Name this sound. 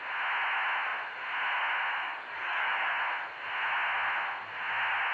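shortwave radio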